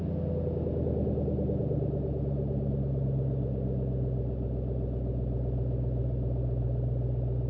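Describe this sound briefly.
A 2009 Ford Mustang GT's 4.6-litre SOHC V8 idling steadily.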